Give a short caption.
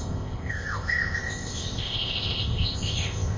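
Birds calling outdoors.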